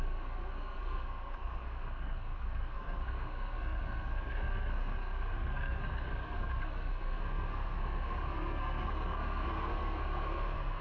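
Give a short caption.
Motorcycle riding on a city street: the engine runs with wind rushing over the camera mic.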